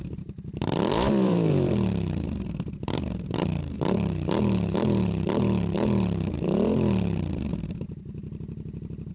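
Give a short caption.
Yamaha MT-07's parallel-twin engine revved from idle in repeated short throttle blips through a Zard exhaust with its dB-killer removed, each rev rising and falling quickly back to idle.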